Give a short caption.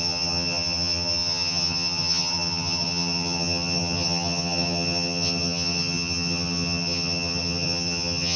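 Insects droning steadily outdoors.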